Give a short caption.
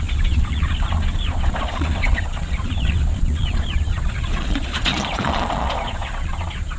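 A flock of chickens clucking and peeping inside a portable floorless shelter as it is moved along the grass, with many short calls overlapping, over a steady low rumble.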